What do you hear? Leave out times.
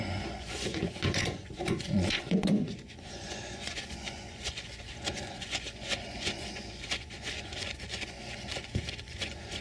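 A nut being worked off a toilet's closet bolt at the floor: a long run of quick small metallic clicks and scrapes, with a few louder knocks.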